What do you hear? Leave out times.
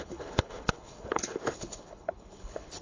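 Rustling and small clicks as a wet mesh fish trap is worked out of the grass.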